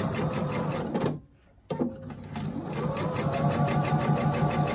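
Electric sewing machine stitching a quarter-inch seam through layered cotton fabric, its needle going at a rapid, even rhythm over a steady motor hum. The sound cuts out for about half a second a little over a second in, then the machine starts again with a rising whine as it comes up to speed and runs on steadily.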